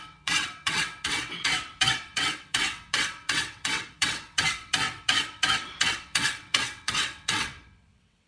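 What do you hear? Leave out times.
Hand file being stroked across a cutter tooth of a Husqvarna 525RX brushcutter's steel grass blade clamped in a bench vise, sharpening it.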